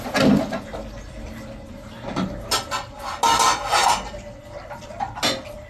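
Kitchenware being handled: a handful of separate clanks and clatters, the loudest cluster a little past the middle.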